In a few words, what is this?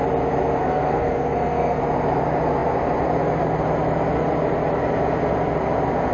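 motor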